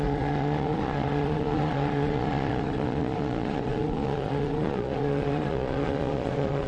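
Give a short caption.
Off-road dune buggy's engine heard from on board, running hard at speed with its pitch shifting as the throttle changes.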